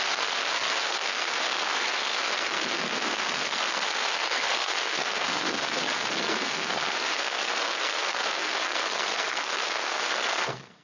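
Torrential tropical-storm rain pouring down, a dense, steady hiss of heavy rain on the ground, rails and floodwater. It cuts off abruptly near the end.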